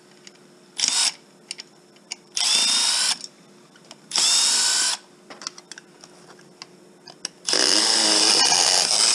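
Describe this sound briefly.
Power drill-driver whirring in four short runs.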